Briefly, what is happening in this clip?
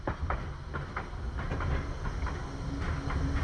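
Steam locomotive and its tender rolling toward the microphone and past it: the wheels click irregularly on the rails over a low rumble. It grows louder.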